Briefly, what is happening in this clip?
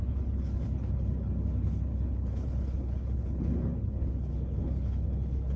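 Semi-truck's diesel engine running, heard from inside the cab as a steady low rumble.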